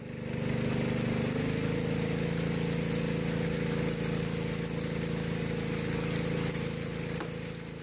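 Small gas engine driving a high banker's water pump, throttled up over the first second or two and then running steadily at high speed. The pump is opened up to blast water through the sluice box and flush it out.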